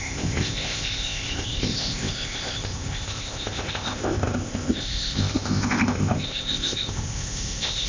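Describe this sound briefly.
Outdoor rural ambience.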